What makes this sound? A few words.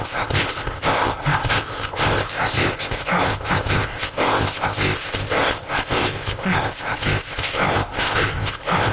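footsteps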